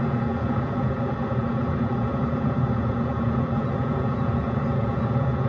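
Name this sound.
coffee maker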